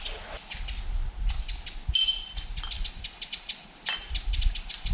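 Irregular crunching and clicking of footsteps on loose slate rubble, with a low wind rumble on the microphone.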